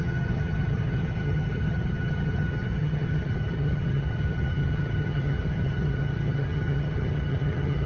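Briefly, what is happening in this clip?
Cabin noise of a Boeing 737-900ER taxiing: a steady low rumble from the CFM56-7B engines at taxi power and the aircraft rolling on the taxiway, with a steady high whine over it.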